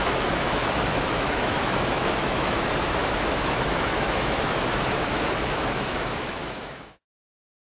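Steady rushing of running water, fading out about six and a half seconds in and then cutting to silence.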